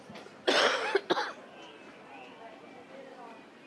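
A person coughing close by: one loud cough just under a second in, followed by a shorter one, over faint background chatter.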